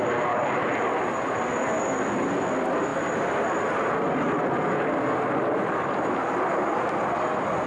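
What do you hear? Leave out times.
Twin jet engines of a Dassault Rafale fighter, two Snecma M88 turbofans, running loud through a display flight, with a sweeping rush as the jet passes.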